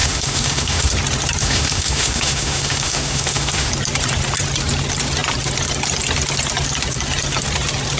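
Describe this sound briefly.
Fire burning: a low, steady roar with many sharp crackles and pops, gradually growing quieter.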